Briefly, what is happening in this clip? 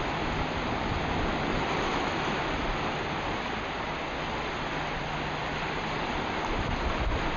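Small waves breaking and washing in over a shallow sandy shore, a steady surf wash that swells a little now and then, with wind rumbling on the microphone.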